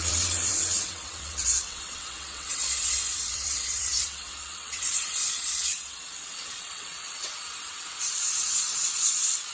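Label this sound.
hiss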